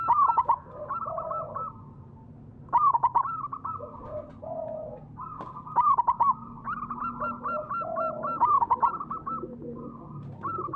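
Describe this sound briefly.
Zebra dove (perkutut) cooing.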